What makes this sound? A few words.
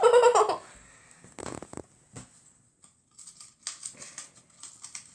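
child laughter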